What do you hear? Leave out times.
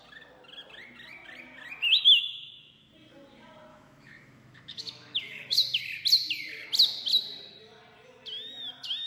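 Caged hwamei (wambi mini) singing loudly: a varied run of clear whistled phrases.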